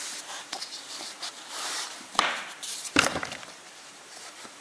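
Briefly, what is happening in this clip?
Cardboard graphics card retail box being handled and turned over by hand, with rustling and scraping.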